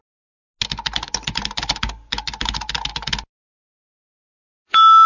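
Rapid typing on a computer keyboard, a fast run of key clicks lasting about two and a half seconds with a brief pause in the middle. About four and a half seconds in, a loud ringing tone starts abruptly and holds.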